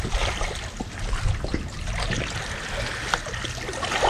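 Small waves lapping and trickling against a kayak's hull, with scattered light splashes and drips over a low rumble.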